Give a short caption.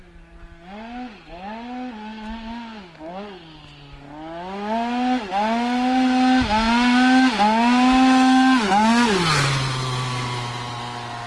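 Small high-revving two-stroke scooter engine on a tuned 100 cc kit, revving up and down again and again with the pitch dipping and climbing back and growing louder.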